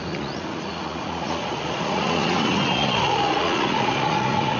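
A motor vehicle passing by, its engine hum swelling to a peak about three seconds in and then easing off.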